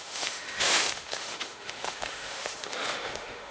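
Footsteps pushing through thorny brush, with the bushes scraping and rustling against clothing and scattered sharp twig snaps; the loudest rustle comes about half a second in.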